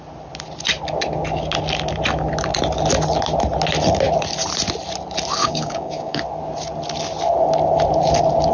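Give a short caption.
Clear jelly slime being squeezed out of soft plastic toy bottles and handled, with irregular sticky clicks, pops and crackles.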